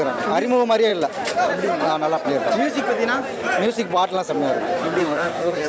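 A man talking close to the microphone, with the chatter of a crowd behind him.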